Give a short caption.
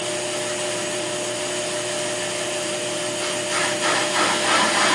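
Ammco brake lathe running with its cutting bits on a fast-feed pass across a brake rotor, stripping the worn surface down to bare metal: a steady mechanical whir with a constant two-tone hum.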